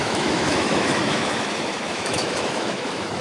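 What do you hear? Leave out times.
Sea waves washing against shore rocks, a steady rushing wash with wind buffeting the microphone, broken by a couple of faint clicks early on.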